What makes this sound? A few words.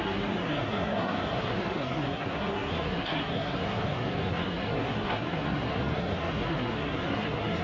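jet engine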